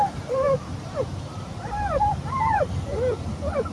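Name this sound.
puppy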